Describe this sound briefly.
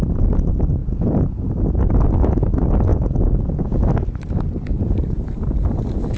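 Footsteps crunching and rustling through dry cereal stubble, an irregular run of short crackles, over steady wind buffeting the microphone.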